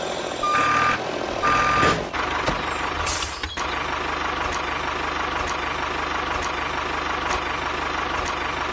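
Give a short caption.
Heavy vehicle engine running steadily, with a reversing alarm beeping in short runs.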